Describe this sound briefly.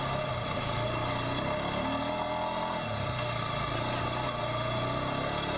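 ATV engine running under way on a dirt trail, its pitch rising and falling a little with the throttle.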